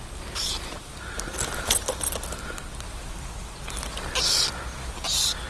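Wind rumbling on the microphone, with scattered light clicks and a few short hissing noises as a hooked chub is played and landed on a fly rod.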